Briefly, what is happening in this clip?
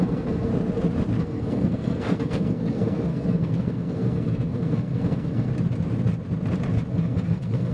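Single-engine light aircraft's engine and propeller droning steadily on final approach, the tone sinking slightly.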